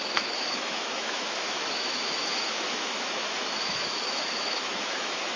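An insect trilling in short, high, even phrases about every second and a half over a steady outdoor hiss, with one sharp click about half a second in.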